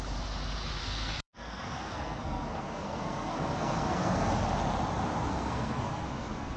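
Loud, steady rushing noise that cuts out abruptly about a second in, starts again at once, and stops sharply near the end.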